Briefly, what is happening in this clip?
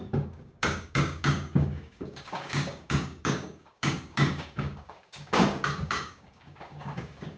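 Irregular knocks, cracks and scrapes of a hand tool breaking away cement board backed by diamond lath from a ceiling.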